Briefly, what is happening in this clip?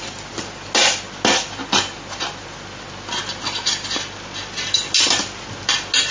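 A crow's beak pecking and prying at a tin pencil case: irregular metallic taps and clinks, some in quick runs, with short spells of scraping, as it flips the case over and pries the lid open.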